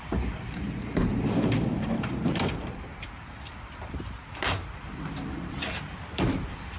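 Vauxhall Vivaro van's rear barn door being unlatched and swung open: a series of about five metal clunks from the latch and door, the loudest about half a second in, followed by a low rumble as the door moves.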